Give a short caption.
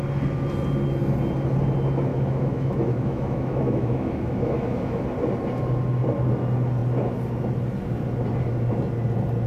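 Running noise inside an E353 series electric limited express motor car: a steady rumble of wheels on rail with a low hum.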